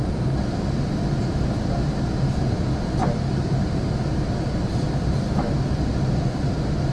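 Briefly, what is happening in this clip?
Steady flight-deck noise of an Airbus A380 in flight: a constant rush of airflow and air-conditioning, heaviest in a low hum.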